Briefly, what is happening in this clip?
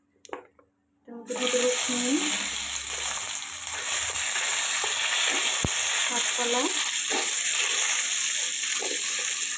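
Cut flat beans and green banana pieces hitting hot oil in a kadai.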